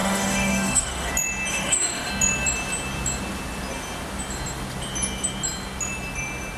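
Metal wind chimes ringing in irregular clusters of high, clear notes as gusts of wind move them, over a steady rush of wind.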